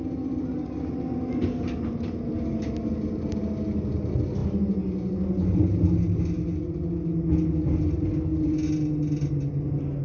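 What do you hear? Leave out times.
Bombardier Flexity Outlook tram standing at a stop, its onboard equipment humming with a thin steady whine, while road traffic passes with engine tones that slowly rise and fall over a low rumble.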